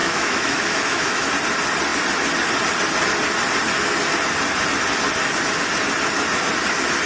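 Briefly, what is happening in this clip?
Small round silage baler running: its chain-driven roller chamber and feed conveyor make a steady, continuous mechanical noise while dry crop stalks are fed in.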